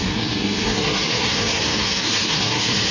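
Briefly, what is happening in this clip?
2007 Jeep Wrangler JK's 3.8-litre V6 engine revving up and down several times as the Jeep pushes through deep mud, over a steady hiss.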